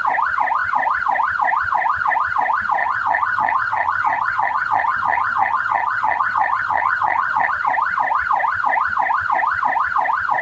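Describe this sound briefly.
Australian police car siren in yelp mode.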